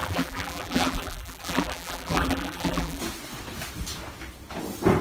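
Footsteps walking across a hard floor, irregular knocks about one or two a second, with a louder knock about four and a half seconds in.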